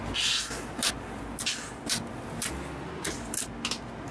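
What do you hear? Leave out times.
Small magnetic balls clicking and snapping together, in irregular single clicks and quick clusters, with a few longer rattling stretches as handfuls of balls shift against each other.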